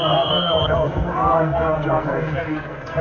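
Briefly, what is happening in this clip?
Men's voices talking.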